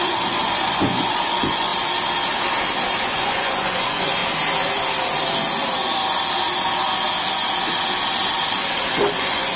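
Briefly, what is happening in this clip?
Large sawmill band saw running steadily while its blade cuts lengthwise through a log, a loud, even noise with a steady high whine over it.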